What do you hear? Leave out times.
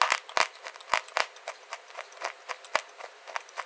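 Close-up crunching of baked clay bars being bitten and chewed: rapid runs of sharp cracks.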